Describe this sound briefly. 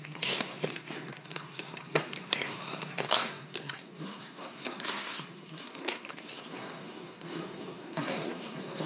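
Crinkling and rustling of tape being wrapped and pressed by hand around the joint of corrugated plastic ventilation ducts, with a few sharper crackles.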